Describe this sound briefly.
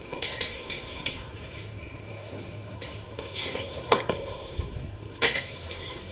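Metal spatula stirring thick rice-and-lentil khichuri in a stainless steel pot, scraping and knocking against the pot's sides and bottom at irregular intervals.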